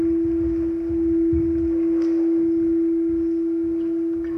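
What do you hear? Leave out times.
A sustained pure tone held steady as a drone in the dance piece's soundtrack.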